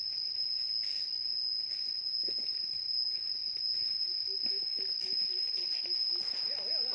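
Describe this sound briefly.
An insect's steady high-pitched whine runs without a break.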